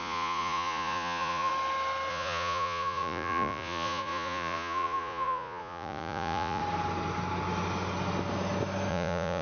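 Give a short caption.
Stryker eight-wheeled armoured vehicles driving past on a paved road.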